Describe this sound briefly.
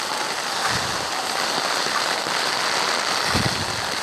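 Heavy typhoon rain falling steadily on a wet street and surroundings, an even hiss with no letup.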